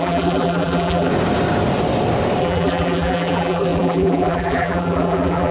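A 72-volt Sur-Ron electric dirt bike riding at speed: steady wind and road rush with the electric motor's even whine held at one pitch underneath.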